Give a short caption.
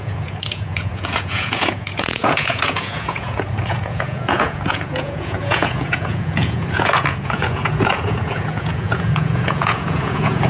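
Thin plastic parcel wrapping crinkling and tearing as it is cut and pulled off a cardboard box, in many short, irregular crackles and sharp rustles.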